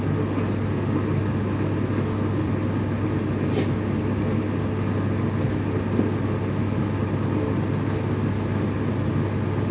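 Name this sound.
machine hum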